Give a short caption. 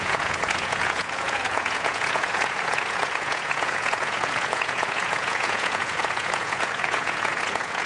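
Concert audience applauding.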